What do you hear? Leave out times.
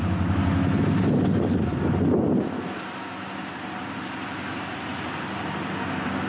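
Diesel locomotive of a Canadian Pacific freight train running as the train approaches.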